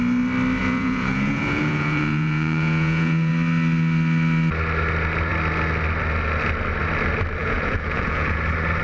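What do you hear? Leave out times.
Aprilia RSV Mille's 998 cc V-twin under hard acceleration on a race track, recorded onboard with wind rush: the revs climb in long rising sweeps, each upshift a quick drop in pitch.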